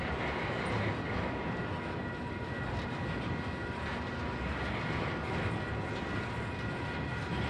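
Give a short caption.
Double-stack container train's well cars rolling past at speed: a steady rumble of steel wheels on the rails, with a thin, steady high ring running through it.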